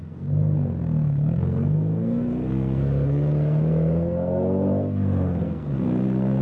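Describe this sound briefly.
2003 Acura RSX Base's 2.0-litre four-cylinder engine, heard at the exhaust tip through an OBX race header and Tsudo N1 cat-back, driving on the road.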